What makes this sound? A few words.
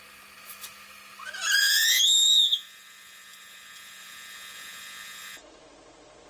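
voice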